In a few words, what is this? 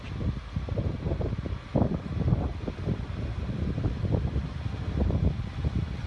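car wind noise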